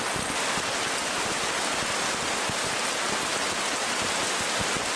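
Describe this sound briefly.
Heavy rain falling steadily.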